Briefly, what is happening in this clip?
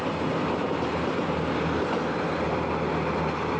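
Electric multiple-unit train running past on the tracks of a station yard, with steady wheel-and-rail rumble and clatter.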